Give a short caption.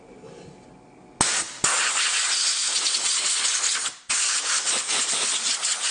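Compressed-air blow gun hissing in four blasts.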